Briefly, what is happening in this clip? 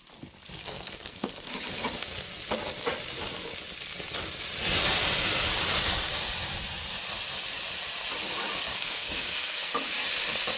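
Metal clanks and knocks as a small grill's grate and parts are handled.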